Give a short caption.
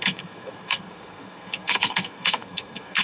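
Computer keyboard typing: runs of quick keystrokes in short bursts with brief pauses between, as a line of code is edited.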